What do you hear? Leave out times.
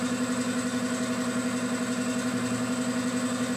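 Air compressor for the paint spray gun running steadily with a constant hum.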